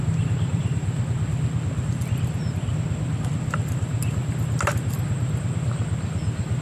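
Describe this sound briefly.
Open-air pond-side ambience: a steady low rumble under a thin, steady high whine.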